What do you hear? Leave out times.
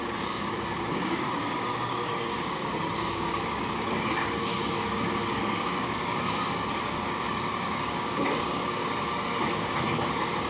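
1999 Crane Carrier garbage truck with an Impac CSL body: two short hisses of air from the air brakes.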